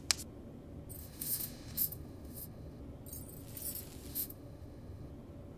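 Hairbrush pulled through long hair in two sets of about three quick strokes, each a short bright swish, with metal bangles jingling on the brushing wrist. A low steady hum lies underneath.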